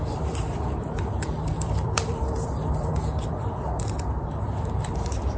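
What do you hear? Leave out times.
Electrical tape being stretched and wrapped around a wire loom: faint, scattered crackling ticks.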